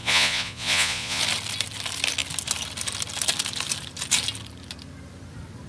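Cooked snails in their shells, with sauce, tipped from a wok onto a large stainless steel tray: the shells clatter and rattle on the metal in a dense run that stops about four seconds in.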